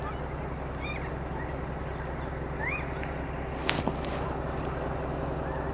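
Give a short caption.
New Zealand parrots calling: short calls that glide up and down in pitch, scattered through, over a steady low hum.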